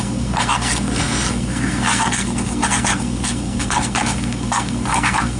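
Pen writing on paper: faint, irregular short scratches as numbers and letters are written stroke by stroke.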